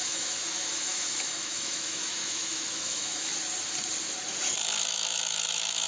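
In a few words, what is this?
power tool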